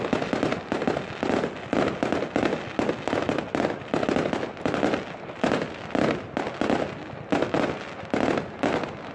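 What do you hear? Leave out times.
Aerial fireworks bursting in quick succession.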